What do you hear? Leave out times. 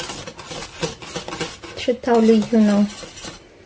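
Wire whisk beating thick pastry cream in a stainless steel pot.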